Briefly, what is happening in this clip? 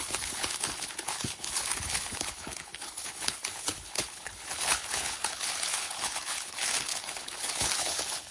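Packaging being crumpled and torn.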